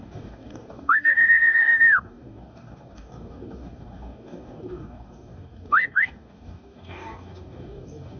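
Pigeons cooing, with a loud, long whistle held on one pitch about a second in and two short rising whistles near six seconds: whistling to call young racing pigeons down into the loft.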